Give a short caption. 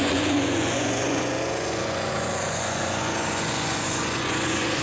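Turbocharged diesel engine of a Light Limited Super Stock pulling tractor running at full throttle under load.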